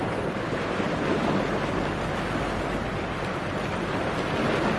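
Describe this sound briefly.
Sea waves washing and wind on the microphone.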